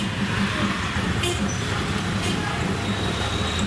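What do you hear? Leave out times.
Street ambience: a steady rumble of traffic and crowd.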